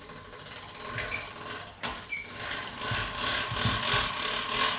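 Hand-cranked pasta machine running, its gears and steel rollers turning with a fast, even ratcheting rhythm as a sheet of pasta dough is fed through to thin it. A single sharp click comes a little after one and a half seconds in.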